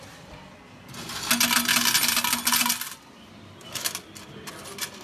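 Banknote-to-coin changer paying out coins: a rapid metallic clatter of coins pouring into the metal coin tray for about two seconds, over a steady low hum. Then a few separate clinks as a hand scoops the coins out of the tray.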